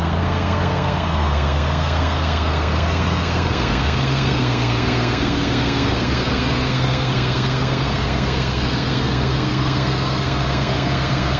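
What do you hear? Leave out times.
Antique tractor engine running hard under load, pulling a weighted sled, with a steady low hum.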